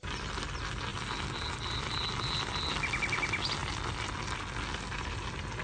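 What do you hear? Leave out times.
Diced apples simmering in sugar syrup in a steel pot on a gas hob.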